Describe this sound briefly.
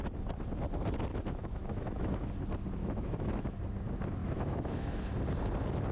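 Wind buffeting the microphone on a 1998 Ranger bass boat running at speed, with the outboard motor's steady drone and water rushing past the hull underneath.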